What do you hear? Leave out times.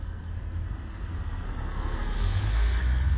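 A motor vehicle driving, its rumble mixed with wind buffeting the microphone.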